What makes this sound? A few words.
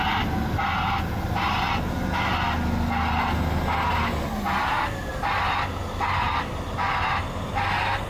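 dump truck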